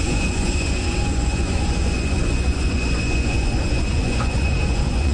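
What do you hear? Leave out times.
Steady whine of jet aircraft engines, several high tones held level over a low rumble.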